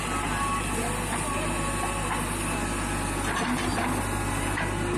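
JCB 3CX backhoe loader's diesel engine running steadily while its backhoe digs. There are louder scraping and knocking bursts about three and a half seconds in and just after five seconds, the second one the loudest.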